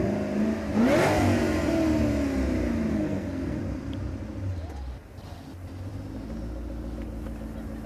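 2007 Ford Mustang Shelby GT500's supercharged 5.4-litre V8 revved hard once, the pitch climbing steeply and falling back, then a brief smaller blip before it settles into a steady idle.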